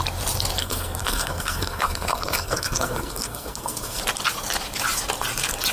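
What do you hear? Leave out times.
A corgi biting and chewing grilled meat, with many irregular wet crunches.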